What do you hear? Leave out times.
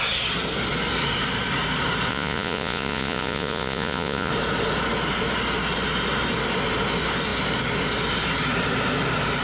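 Grit-blasting nozzle running continuously: a steady, loud rush of compressed air and abrasive grit stripping rust and paint from steel.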